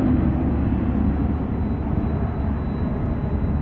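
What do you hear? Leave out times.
De Havilland Canada DHC-8-102 Dash 8 lifting off at takeoff power.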